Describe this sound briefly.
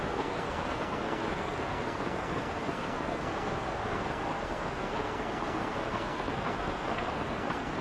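Heavy rain pouring down steadily on a road and roadside vegetation, with runoff water rushing along the road edge.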